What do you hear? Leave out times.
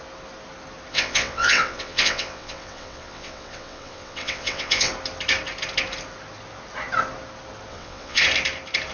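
A cockatiel clambering on the metal rail of a window blind.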